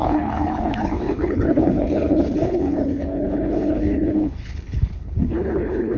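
Dromedary camel bellowing as it is pulled down to kneel, a long call that breaks off about four and a half seconds in and starts again a second later.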